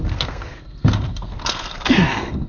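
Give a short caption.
Metal frame and cardboard boxes being shifted around inside a steel dumpster: irregular knocks, clanks and thuds.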